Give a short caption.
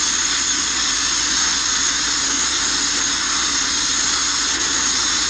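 Abrasive media blast nozzle running continuously: a loud, unbroken hiss of compressed air and grit striking the steel inside a Mk1 Ford Transit van body.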